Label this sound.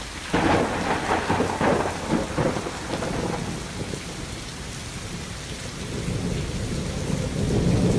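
thunderstorm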